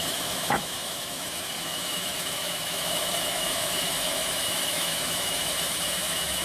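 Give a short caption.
Sawmill band saw running steadily as it cuts through rain tree wood, with a constant high whine over the machine noise.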